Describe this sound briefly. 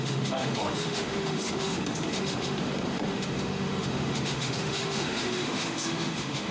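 Isuzu NPR 4WD truck's diesel engine running on a rough road, its pitch rising and falling slowly with the revs. Constant small rattles and clicks run under it.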